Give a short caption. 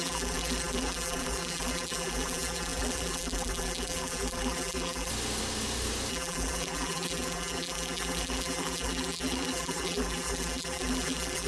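Steady hum of a running electric motor in a shoe-repair workshop.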